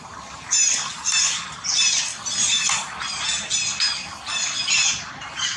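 Newborn macaque giving a rapid string of short, high-pitched squealing cries, about two a second, typical infant distress calls, with a couple of sharp snaps or clicks among them.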